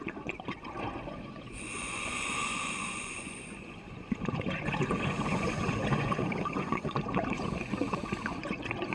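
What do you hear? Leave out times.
Scuba regulator breathing underwater.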